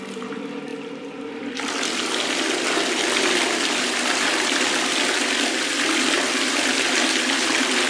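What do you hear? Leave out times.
Homemade 24 V washing machine running.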